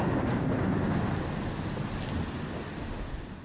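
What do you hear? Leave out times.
Thunder from a close lightning strike.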